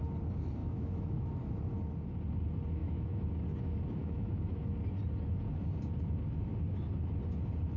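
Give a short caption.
Airbus A320 cabin noise on final approach, heard at a window seat over the wing: a steady, loud, low drone of engines and airflow, with a constant faint whine above it.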